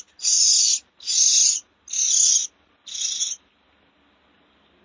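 Bird's harsh, hissing distress screeches, about one a second, close and loud, stopping about two-thirds of the way through.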